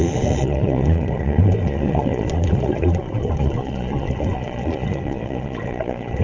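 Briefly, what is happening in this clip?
Scuba breathing through a regulator underwater.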